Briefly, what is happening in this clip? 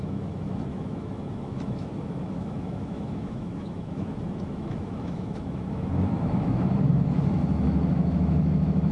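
Diesel railcar heard from inside the carriage: the underfloor engine hums steadily.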